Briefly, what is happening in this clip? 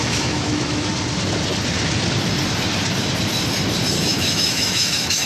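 Freight train passing at close range.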